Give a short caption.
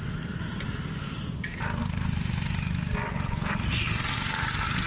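Small petrol engine of a vibratory plate compactor running steadily.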